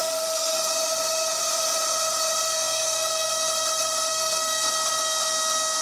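Steady whine, one held tone with overtones over a hiss, from the hydraulic system driving the Goodyear FG-1D Corsair's main landing gear up during a retraction test (gear swing).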